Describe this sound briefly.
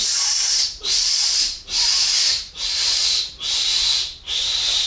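A man's stepped cleansing exhalation in yoga breathing.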